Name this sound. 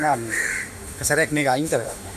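crow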